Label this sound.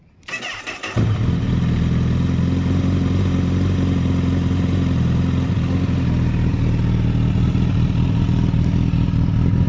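motorcycle engine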